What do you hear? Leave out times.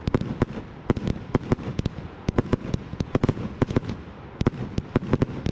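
Fireworks display: a brief hiss.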